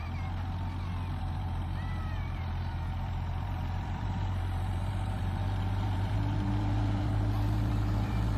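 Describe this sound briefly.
Sonalika DI 42 tractor's diesel engine running steadily while it pulls a loaded trolley through deep muddy ruts.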